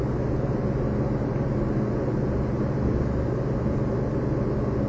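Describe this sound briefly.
Steady background hum and hiss of an old film sound track, with no distinct sound events.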